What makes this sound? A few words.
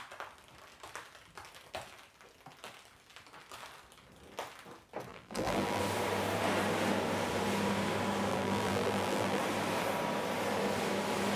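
floor scrubber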